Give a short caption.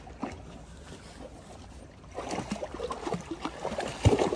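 Splashing of Dalmatians and a person wading through a shallow stream, over the stream's trickle.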